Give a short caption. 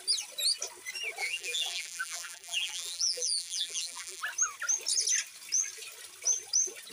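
Young Oriental magpie-robin, about three months old, singing a fast, irregular jumble of short chirps and whistles.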